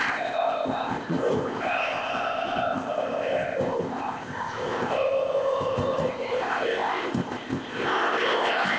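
Voices shouting and calling out across a football pitch during play, several drawn-out calls held for about a second each. The shouting and crowd noise grow louder and denser near the end.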